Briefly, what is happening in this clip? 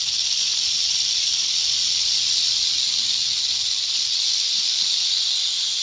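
A snake making a continuous high, hissy noise that swells and eases slowly without a break, with faint low rumbling underneath.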